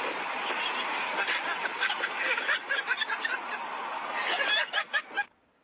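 Wind and road noise rushing in through an open car window on a moving car, cutting off suddenly about five seconds in.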